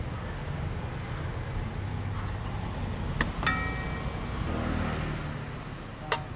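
Metal tongs and a cleaver clinking against each other and a steel bowl over a wooden chopping block: two sharp ringing clinks past the middle, then a few more clicks and a quick run of light taps near the end. A steady low traffic rumble lies underneath.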